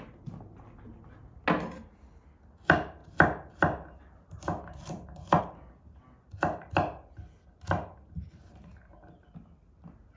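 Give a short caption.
Chef's knife chopping garlic cloves on a wooden cutting board.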